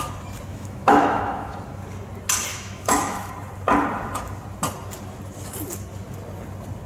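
Hammer blows on a wooden cross while the body is taken down from it: a series of irregular sharp knocks, each with a short ring, the three loudest a second or two apart.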